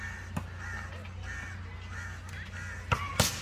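Birds calling over and over in short, evenly spaced calls. A volleyball is smacked once lightly under half a second in, then twice sharply in quick succession about three seconds in; those two are the loudest sounds.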